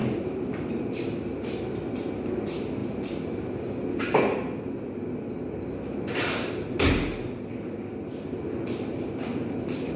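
Kitchen activity: a steady low background noise with two sharp knocks, about four and seven seconds in.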